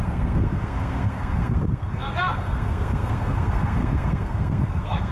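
Steady low wind rumble on the microphone, with two brief distant calls from a voice, about one and a half seconds in and again near the end.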